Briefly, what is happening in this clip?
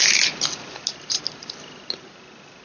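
A small plastic zip bag crinkling briefly as it is opened by hand.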